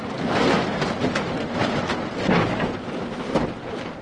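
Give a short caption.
Dry firewood branches rustling and clattering as they are pulled from a car boot, carried and stacked.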